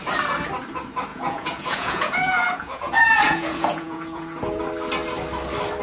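A chicken clucking, with two short calls near the middle.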